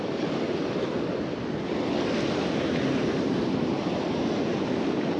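Ocean surf washing steadily onto the beach, swelling about one and a half seconds in as a wave breaks, with wind on the microphone.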